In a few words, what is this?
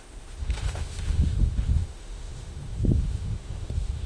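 wind and water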